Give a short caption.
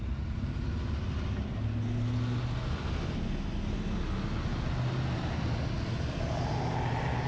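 Diesel engines of loaded logging trucks and other traffic moving through an intersection.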